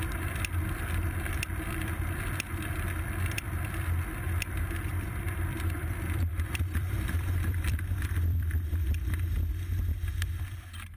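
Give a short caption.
Wind and road rumble on a seat-post-mounted camera as a road bike rides along a paved path: a loud, steady low rumble.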